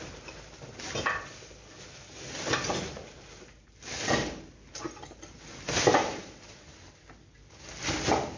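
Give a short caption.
Broken plaster and rubble clattering into plastic rubble sacks as it is bagged by hand.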